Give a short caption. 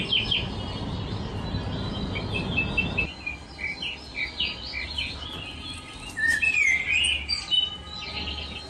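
Small birds chirping and twittering in short bursts.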